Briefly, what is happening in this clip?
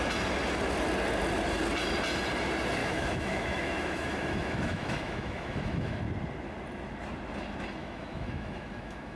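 TEP70BS diesel passenger locomotive pulling a suburban train away and past.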